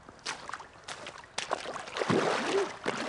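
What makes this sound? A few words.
wading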